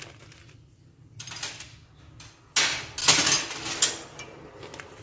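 A plastic bag of curry powder rustling and crinkling as it is handled and tipped over a stainless steel mixing bowl of duck pieces, with sharp knocks against the bowl. The loudest burst comes about three seconds in and lasts about a second and a half.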